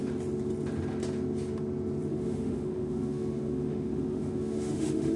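Cabin sound of a LiAZ-6274 battery-electric bus moving slowly: a steady electric hum from its drive, with a tone that rises slightly near the end.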